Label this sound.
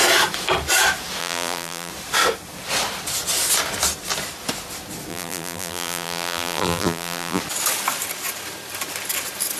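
hand file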